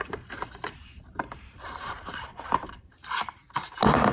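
A blind's tilt rod being worked out of the headrail through its plastic tilt mechanism: irregular scraping and clicking, with one louder knock about four seconds in.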